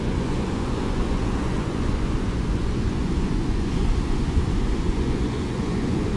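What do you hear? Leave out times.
Large storm-driven surf breaking and washing up the beach in a steady rushing noise, with wind buffeting the microphone.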